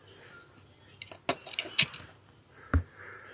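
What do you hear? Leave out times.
Mostly quiet.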